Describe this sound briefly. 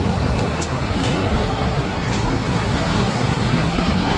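Steady low rumble of motor-vehicle noise, with a few faint clicks.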